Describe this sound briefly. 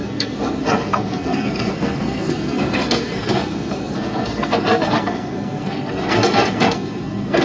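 Hydraulic breaker on a Volvo crawler excavator hammering rock in short bursts of rapid blows, a rattling clatter over the steady running of the excavator's engine.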